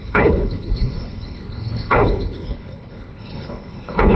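Three sharp knocks about two seconds apart, each with a short ringing tail.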